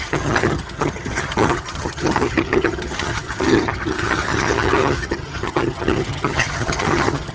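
Hockey skate blades scraping and carving on outdoor ice in irregular strokes as a skater strides and turns, with a steady low rumble underneath.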